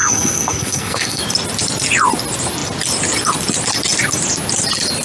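A Maltese puppy faintly chewing and biting at a toy: soft scattered clicks, with a few short falling squeaks.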